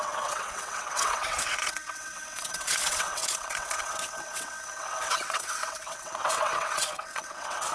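Small RC rover's electric drive motor and gearing whining as it drives, the whine swelling and easing several times, with tyres crunching and scraping over gravel.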